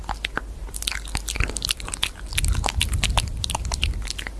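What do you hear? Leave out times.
Rapid, irregular clicks and taps of typing on a phone's touchscreen keyboard, over a steady low hum.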